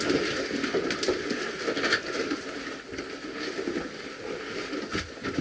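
Cavers scrambling over loose rock and rubble: boots and oversuits scuffing and scraping, with scattered irregular clicks and knocks of stones.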